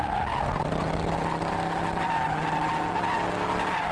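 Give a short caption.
Drift car engines revving hard, their pitch rising and falling over and over, with tyres squealing and skidding sideways through a close tandem drift, heard from inside the chase car's cabin.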